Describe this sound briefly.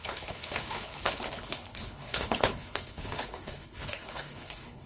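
Foil heart balloons crinkling and crackling as they are handled and squeezed.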